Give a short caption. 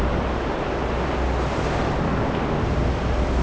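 Human centrifuge spinning.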